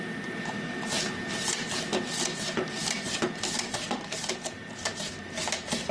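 Pampered Chef Simple Slicer being hand-cranked through a whole tomato. A fast, irregular run of clicks and snaps starts about a second in.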